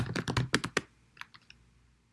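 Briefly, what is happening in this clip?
Typing on a computer keyboard.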